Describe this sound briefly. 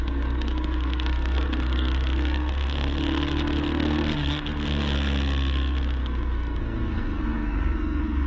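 BMW F850GS parallel-twin engine under way, its revs rising and falling as the bike is ridden through a run of bends, over steady wind and road noise.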